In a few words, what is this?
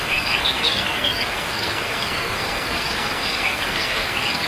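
birds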